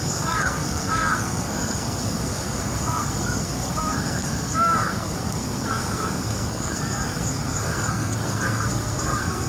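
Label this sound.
crow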